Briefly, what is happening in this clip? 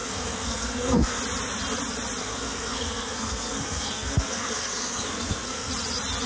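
A dense mass of honey bees buzzing steadily.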